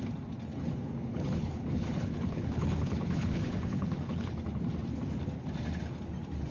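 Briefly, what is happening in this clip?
Inside a moving city bus: the engine runs, the tyres and road make noise, and the body and fittings rattle quickly and constantly.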